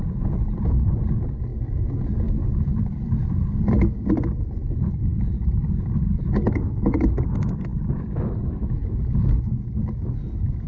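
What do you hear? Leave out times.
Wind rumbling across the microphone of a camera on a cyclocross bike rolling over rough ground, with a few short rattles and clatters from bumps.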